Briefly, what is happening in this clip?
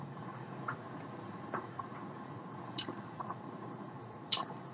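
Scattered light clicks and taps of small medicine bottles and a carton being handled.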